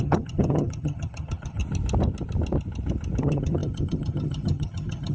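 Quick G1000 two-wheel hand tractor's diesel engine running steadily, with a quick, even knock of its firing strokes, under load in deep mud.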